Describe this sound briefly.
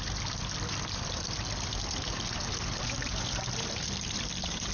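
Water trickling and splashing steadily, with many small crackling drips over it.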